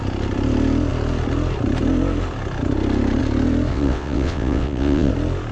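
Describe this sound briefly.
Beta X-Trainer two-stroke dirt bike engine revving up and down as it is ridden over a rocky trail, with clattering and scraping from rocks under the wheels.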